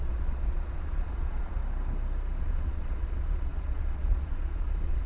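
A narrowboat's inboard diesel engine running steadily at cruising speed, a constant low rumble.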